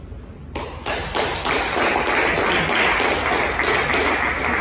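A small group clapping, starting about a second in, then fading out near the end.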